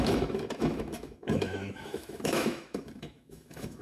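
Clear plastic Sterilite storage container being pushed up and fitted around an under-table router: a string of hollow plastic knocks and scrapes, the loudest about two seconds in.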